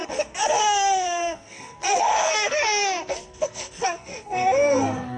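Baby laughing hard in several long, high-pitched squealing runs, each falling in pitch.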